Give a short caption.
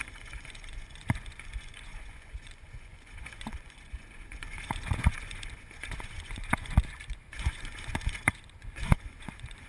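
Downhill mountain bike rattling over a rough trail, with a steady rumble from the tyres and frequent irregular sharp knocks and clatter, heard close through a chest-mounted camera.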